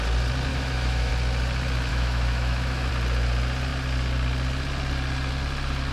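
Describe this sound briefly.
An SUV engine working under load during a tow attempt to pull a stuck SUV out of snow.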